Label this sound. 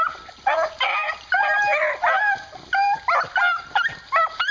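beagle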